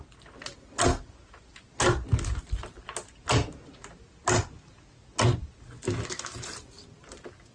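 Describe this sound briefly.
Pink slime mixed with foam beads, pressed and folded by hand, making irregular sharp pops and crackles.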